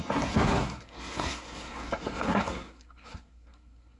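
Paper shopping bag and tissue paper being handled, rustling and crinkling with a few sharp crackles, stopping about three seconds in.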